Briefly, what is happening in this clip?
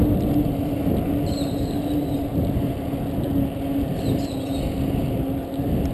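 Wind buffeting a GoPro's microphone while riding a bicycle, with tyre and road noise underneath.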